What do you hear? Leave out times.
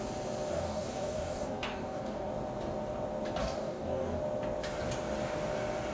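Automated battery-cell winding machine running.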